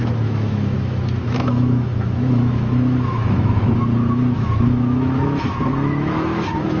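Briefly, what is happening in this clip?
Subaru Impreza WRX STI's turbocharged flat-four engine driven hard, heard from inside the cabin: the pitch climbs through each gear and drops at every shift or lift, over and over.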